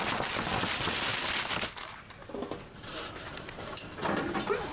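Hot oil crackling and spattering as food fries. It is dense for about two seconds, then dies down to a quieter sizzle. A brief high tone and some clatter come near the end.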